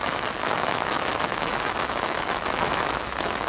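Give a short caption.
Heavy downpour: a steady, dense hiss of rain.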